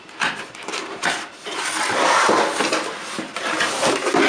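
Cardboard box being opened by hand: a few light clicks and taps as the seal is pulled, a longer rubbing rustle of cardboard sliding about two seconds in, and a sharp knock near the end as the lid comes off.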